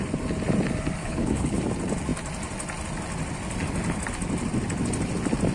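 Wind buffeting the phone's microphone: an uneven low rumble that rises and falls in gusts.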